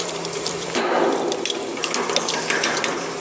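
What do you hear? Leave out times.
Stainless steel valve fitting at the bottom outlet of a collection tank being handled and connected: repeated sharp metallic clicks and clinks, over a steady hum.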